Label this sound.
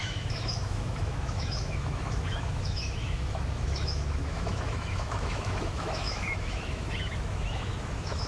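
birds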